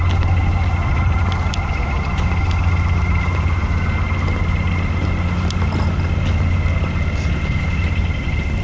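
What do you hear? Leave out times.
Steady low mechanical hum with a thin, high steady whine above it, and a few light clicks scattered through.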